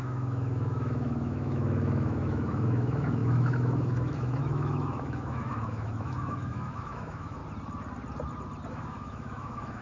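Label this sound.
vehicle engine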